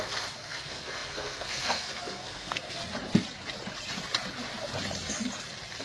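Water splashing and sloshing in a plastic tub as a baby elephant thrashes about in it, with a hose spraying water in. Two sharp knocks stand out, about three and four seconds in, the first the loudest.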